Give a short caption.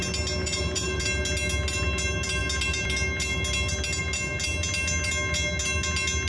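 Railroad crossing warning bells ringing rapidly and without a break while the crossing is activated with no train passing, timing out.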